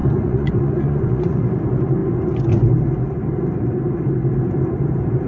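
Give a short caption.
Steady low rumble of road and engine noise inside a moving car's cabin at highway speed, with a few faint ticks.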